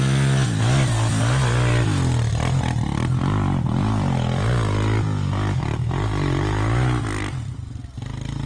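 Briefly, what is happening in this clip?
Off-road engines running.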